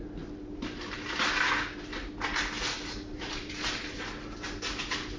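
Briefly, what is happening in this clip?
Newspaper crinkling and rustling in soft, irregular bursts as newspaper-wrapped items are handled and unwrapped, over a faint steady hum.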